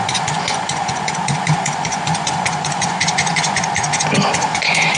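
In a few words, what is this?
clicks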